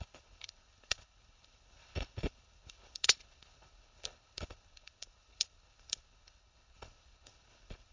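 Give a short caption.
Campfire of thin dry sticks and brushwood crackling.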